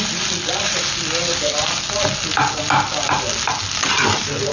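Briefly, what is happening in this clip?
Steel spoon stirring and scraping mashed-potato masala in a non-stick frying pan, over a steady frying sizzle. Sharp clicks of the spoon striking the pan come in clusters.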